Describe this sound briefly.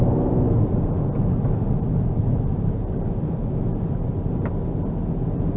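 Škoda Superb II 3.6 V6 heard from inside the cabin while driving: a steady engine and tyre rumble.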